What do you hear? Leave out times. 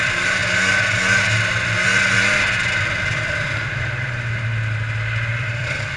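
Snowmobile engine accelerating.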